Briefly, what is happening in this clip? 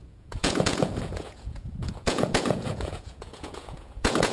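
AR-15 rifles fired in quick double taps by shooters in turn down a firing line.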